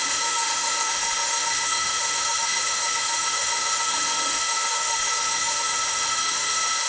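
CNC milling machine cutting cooler fins into a metal ring with an end mill: a steady high-pitched whine of several held tones over the noise of the cut.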